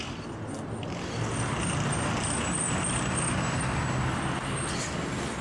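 Busy city road traffic, a steady wash of passing cars, with the low rumble of a heavier vehicle swelling through the middle and easing off near the end.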